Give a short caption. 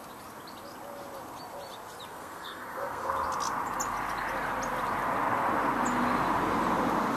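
A pigeon cooing.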